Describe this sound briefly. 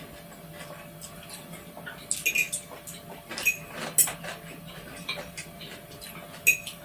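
Metal forks clicking and scraping against plates as people eat, in scattered sharp taps, a few ringing briefly.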